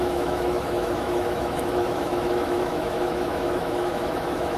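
ATC CNC router's axis drive motors running as the gantry travels slowly back toward its home position during homing, a steady hum with a few constant tones.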